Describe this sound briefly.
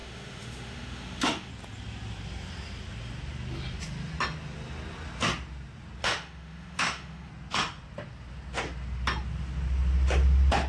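Meat cleaver chopping goat meat on a wooden stump chopping block.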